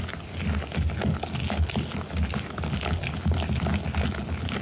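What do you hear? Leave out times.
Wire whisk beating whipped cream into mashed kabocha squash in a glass bowl. Quick, irregular strokes give sharp ticks of the wires against the glass and soft, wet squelching.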